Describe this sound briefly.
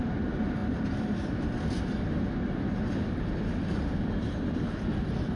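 Freight train of empty coal wagons rolling past, a steady rumble of wheels on rail with occasional faint clicks over the rail joints.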